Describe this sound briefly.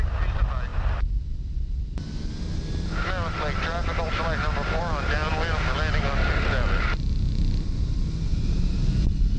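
Ultralight trike in flight, heard from a wing-mounted camera: the engine drones under heavy wind rumble on the microphone.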